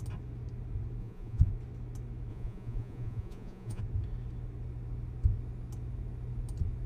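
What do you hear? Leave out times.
Scattered, irregular clicks of a computer mouse and keyboard, over a steady low hum.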